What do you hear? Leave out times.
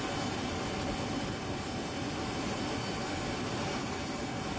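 Jet engine noise of an Ilyushin Il-76 freighter coming in to land, its four turbofans running with a steady high-pitched whine over the rushing sound.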